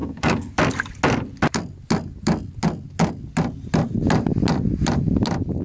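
Meat-tenderizing mallet pounding a large slab of raw meat on a wooden cutting board, tenderizing it by breaking up its fibres. About seventeen sharp, evenly paced blows come at roughly three a second, stopping shortly before the end.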